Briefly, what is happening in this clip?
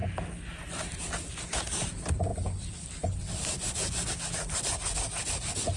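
Rustling and scraping in forest leaf litter as mushrooms are picked and handled, full of small crackles and snaps with a few soft knocks.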